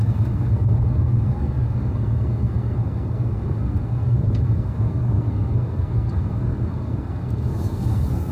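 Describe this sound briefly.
Steady low rumble of road and tyre noise heard inside the cabin of a moving 2008 Lexus LS 460 L.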